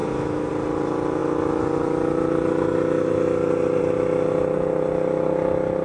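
Motorcycle engine heard from on board at highway speed, its pitch rising slowly as it gathers speed, over a steady rush of wind and road noise.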